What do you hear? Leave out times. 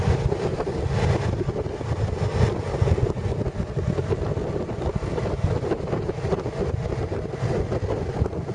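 Motorcycle riding along at a steady pace: steady engine drone mixed with wind buffeting the microphone.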